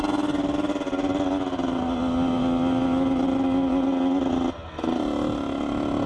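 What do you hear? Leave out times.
Yamaha YZ80's two-stroke single-cylinder engine running hard as the dirt bike is ridden.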